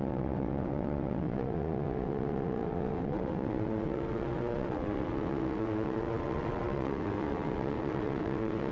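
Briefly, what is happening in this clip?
Yamaha R1 inline-four sport bike engine running hard at speed.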